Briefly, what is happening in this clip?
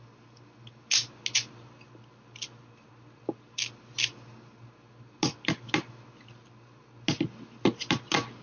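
Plastic clicking and clacking of a DaYan ZhanChi 3x3 speedcube being turned one-handed: irregular sharp clicks, sometimes several in quick succession, as the layers snap round. A faint steady low hum runs underneath.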